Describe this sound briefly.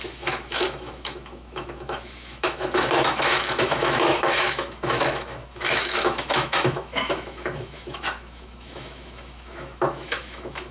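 A hand tool working into a wooden birdhouse's boards, with quick runs of clicking and rasping in three spells.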